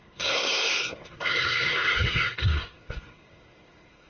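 A man breathing deeply and forcefully close to the microphone: two long breaths, the second longer, as he prepares to go into trance for channeling.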